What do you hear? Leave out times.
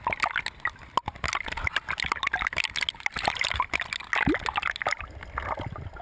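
Water rushing, gurgling and splashing over a GoPro's housing on a boat-towed Plana Sub board as it is dragged through and under the surface, with a dense crackle of bubbles.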